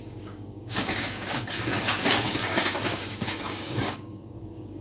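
Crackling, rustling handling noise with many small clicks. It starts about a second in and stops about four seconds in.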